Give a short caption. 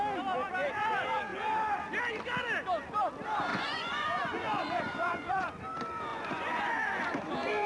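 Many voices shouting over each other as an American football play runs: players and sideline onlookers calling out.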